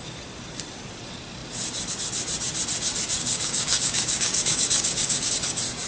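Cotton pad rubbed quickly back and forth over a Glock 17's steel slide, wiping excess color-fill paint off the engraved markings. The rubbing starts about one and a half seconds in, runs at about eight strokes a second, and stops about five and a half seconds in, followed by a few single strokes.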